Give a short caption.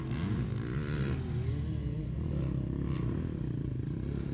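Several motocross motorcycles racing together, their engines revving up and down over and over as the riders accelerate and shift. The engines overlap continuously.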